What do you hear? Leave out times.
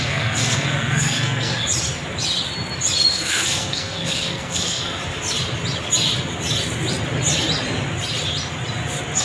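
Kitten crunching dry cat food: a quick, irregular run of small crisp crackles over a steady low hum.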